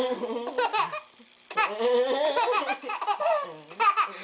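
Baby laughing hard in two long bouts with a short gap between them, and a brief laugh again near the end.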